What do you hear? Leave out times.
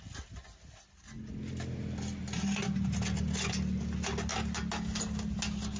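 Rusty steel plates of a flat-pack portable grill clinking, knocking and scraping as they are slotted together, with several sharp metal clicks.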